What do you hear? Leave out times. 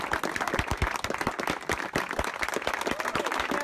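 A group of people applauding, with many hand claps overlapping steadily.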